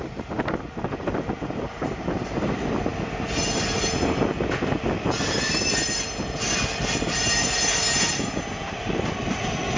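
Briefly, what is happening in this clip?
IBCX 7042, a GP9rm diesel locomotive, pulling covered hopper grain cars toward the listener, its engine running and its wheels clicking over the rails.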